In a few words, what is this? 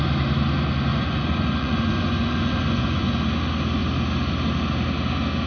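tractor engine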